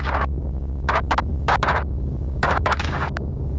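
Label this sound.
rifle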